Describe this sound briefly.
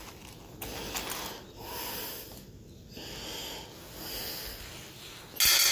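Hands rummaging in a leather wallet for cash: soft rustling and small clicks of coins and notes.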